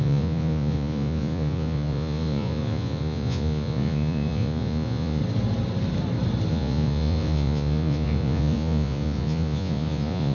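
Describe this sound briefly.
City bus running along the road, heard from inside: a steady low engine and road rumble.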